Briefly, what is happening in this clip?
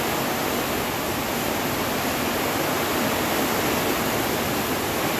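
Steady rush of a ship's foaming wake churning behind the stern.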